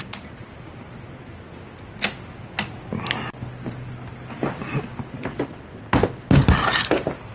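Small sharp clicks from hands working a flat flex cable on a TV's timing control board, then handling noise. A few dull thumps with some rustling about five and a half to six and a half seconds in are the loudest sounds.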